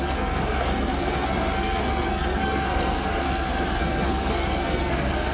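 A large engine or machine running steadily, with a constant low rumble and a thin steady whine above it.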